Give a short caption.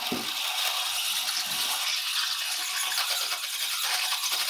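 Cordless drill driving a long bit down into the top of a TL-15 burglary safe.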